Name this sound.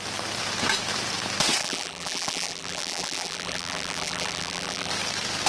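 pistol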